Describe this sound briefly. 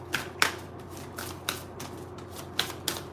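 A deck of reading cards being shuffled by hand: a run of quiet, irregular card snaps and clicks.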